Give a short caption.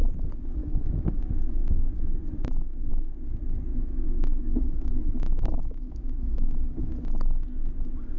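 Wind buffeting and road rumble on a handlebar-mounted action camera while cycling, a heavy steady low rumble broken by scattered sharp clicks and knocks.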